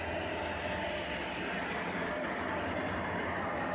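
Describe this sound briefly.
Electric locomotive hauling a train of empty container flat wagons, passing close by. A steady low hum and the noise of wheels rolling on rail grow steadily louder as the locomotive goes by and the wagons follow.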